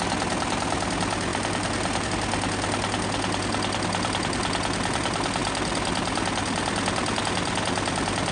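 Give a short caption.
Computerized embroidery machine stitching: a rapid, even clatter of needle strokes over a steady motor hum.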